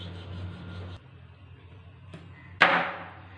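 A meat cleaver chopping once, hard, into a fish on a plastic cutting board: a single loud, sharp strike about two and a half seconds in with a short ringing tail. Before it, a fish is scraped in a stainless-steel sink, with faint light scraping over a low steady hum.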